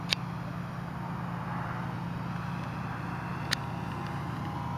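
Electric motor and propeller of a radio-controlled SE5a biplane whining faintly as it makes a low pass, over a steady hum of wind and background noise. Two short sharp clicks stand out, one just after the start and one near four seconds in.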